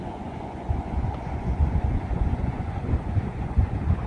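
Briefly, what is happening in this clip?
Ocean surf breaking and washing up the beach, with wind buffeting the microphone in uneven gusts.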